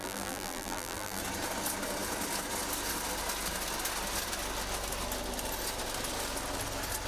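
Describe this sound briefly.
ACE Trains O gauge model locomotive running on its layout track: a steady whirring hum of the electric motor with the rattle of wheels on the rails.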